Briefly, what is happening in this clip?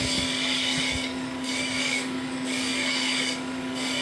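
Aluminium die-casting machine running: a steady hum from its hydraulic system.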